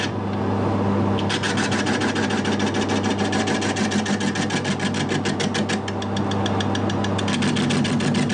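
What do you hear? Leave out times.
Metal lathe running with an old cast valve body spinning in its four-jaw chuck, a steady motor and gearbox hum.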